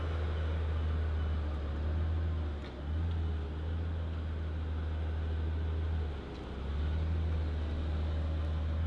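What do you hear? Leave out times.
Mercedes-Benz F200 concept's 6-litre V12 running at low speed, a heavy steady low rumble that dips briefly a few times.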